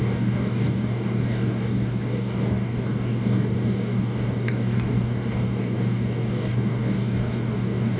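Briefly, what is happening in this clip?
Steady low hum of the room, with a few faint clicks and taps from small camera parts being handled.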